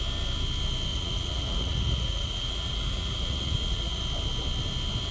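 Electric fishing reel winding in line under load, a steady high motor whine, over a low steady rumble.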